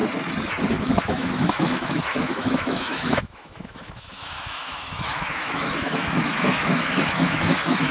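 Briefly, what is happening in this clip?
Canister foam gun hissing and sputtering as it lays beads of foam adhesive onto plywood decking.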